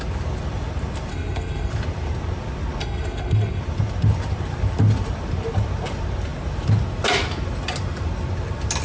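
Scattered light clicks and taps of hands routing wires and handling parts inside a cassette deck during reassembly, the sharpest click about seven seconds in, over a steady low background rumble.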